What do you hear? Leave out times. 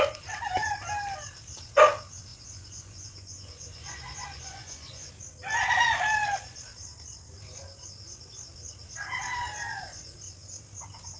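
Roosters crowing now and then.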